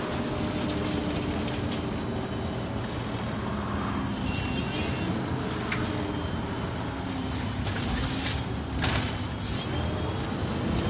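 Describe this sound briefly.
Optare Solo SR single-deck bus heard from inside the saloon, its engine being driven hard with engine notes that rise and fall through the gears and a high vacuum-cleaner-like 'hoovery' whine.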